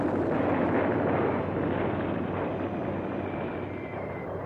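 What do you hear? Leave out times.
Artillery fire and shell explosions forming a continuous rumbling din, with no separate blasts standing out.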